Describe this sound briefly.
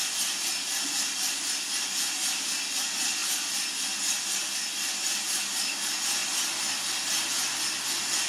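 Coffee-Tech FZ-94 lab drum roaster running with a charge of beans, early in the roast: a steady hiss with a fine, fast rattle that does not change.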